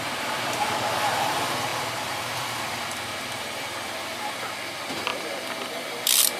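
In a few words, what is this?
ratchet wrench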